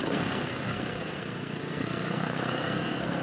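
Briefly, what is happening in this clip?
Motorcycle riding slowly through dense traffic.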